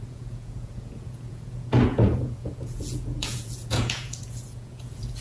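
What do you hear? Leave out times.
A faint steady low hum, broken by a few short knocks and rustles.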